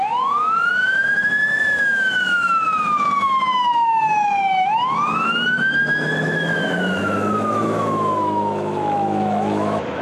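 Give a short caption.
Emergency vehicle sirens.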